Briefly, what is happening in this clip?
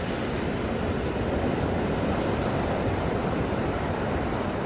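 Ocean surf and wind: a steady rushing noise that slowly swells and eases.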